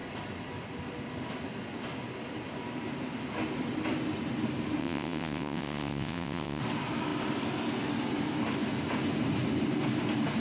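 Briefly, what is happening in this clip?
NSB passenger train coaches rolling past, their wheels clicking over rail joints above a steady rumble.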